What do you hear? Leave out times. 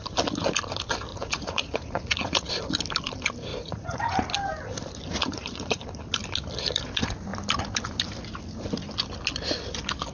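Close-miked eating sounds of chicken-leg curry and rice eaten by hand: chewing with many sharp, wet mouth clicks and smacks.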